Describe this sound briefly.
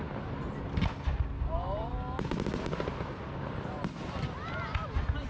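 Aerial firework shells bursting overhead: a long string of sharp bangs at irregular intervals, several often close together.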